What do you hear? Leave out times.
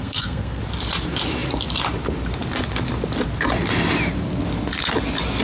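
A person chewing food with the mouth: faint, irregular clicks and small crunches.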